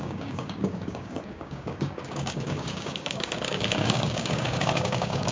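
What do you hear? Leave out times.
Wheels of a rolling suitcase clattering over paving, a rapid run of clicks, over a steady low hum of street traffic.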